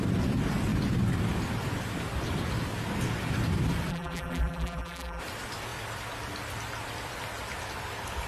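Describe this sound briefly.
Steady rain falling.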